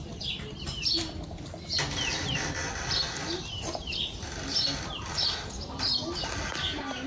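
Small birds chirping in the background, short high falling chirps repeated every second or so, with a few faint clicks.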